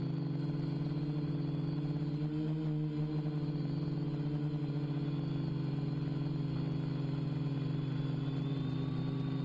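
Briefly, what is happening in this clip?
Multicopter's electric motors and propellers humming loudly close to the onboard camera.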